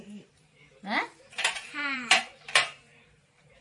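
Steel spatula scraping and clinking against a stainless-steel pot and compartment plate as cooked rice is served, with a few sharp metal clinks in the second half.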